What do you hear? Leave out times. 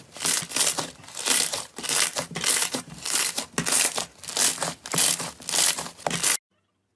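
Pink slime being kneaded and pressed by hand, giving a quick run of sharp crackling pops and squelches.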